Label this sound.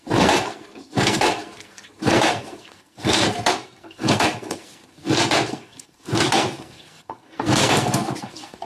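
moped engine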